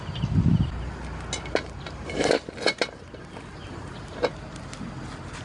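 Water sloshing briefly in a basin as snails are rinsed, then a few sharp clicks and knocks, the loudest a cluster about two to two and a half seconds in, with one more a little later.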